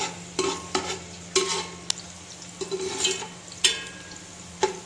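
Slotted metal spoon stirring sliced onions frying in oil in an aluminium pot: about eight irregular sharp clinks of metal on the pot, each ringing briefly, over the oil sizzling.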